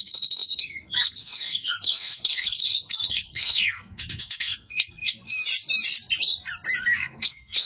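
Oriental magpie-robin (kacer) singing loudly: a long, unbroken run of varied high whistles and chirps, thinning briefly a little after six and a half seconds in before going on.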